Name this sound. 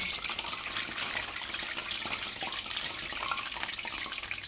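deep frying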